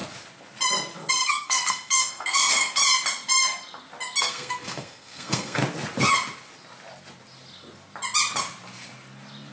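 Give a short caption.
Two small dogs playing rough over a plush toy, with repeated short bursts of high squeaking coming in quick clusters.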